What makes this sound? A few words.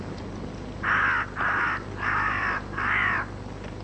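bird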